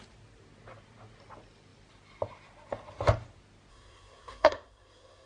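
A few sharp knocks and clicks from objects being handled on a hard surface, the loudest about three seconds in and another a little over a second later.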